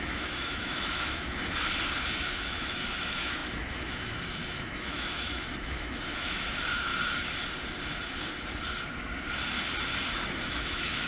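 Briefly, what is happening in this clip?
Jet ski engine running steadily at cruising speed, mixed with the rush of water under the hull as it moves along the river.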